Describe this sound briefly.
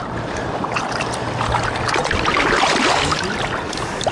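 Handling noise of a sockeye salmon being worked out of a dip net's mesh and handled on the bank: irregular rustles and knocks at uneven intervals over a steady background wash.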